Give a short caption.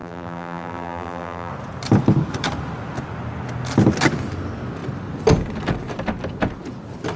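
Knocking and rattling at a closed front door. There are three bunches of sharp knocks.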